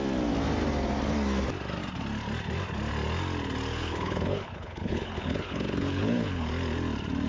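Dirt bike engines revved in repeated short bursts, the pitch rising and falling with each throttle blip, as the bikes are worked up a steep, loose climb.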